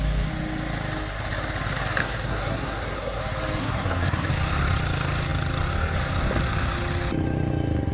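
Off-road motorcycle engines running and revving as the bikes climb a muddy stream bed. About three-quarters of the way through, the sound changes abruptly to a Yamaha WR400F enduro bike's four-stroke single-cylinder engine close by, working through shallow water.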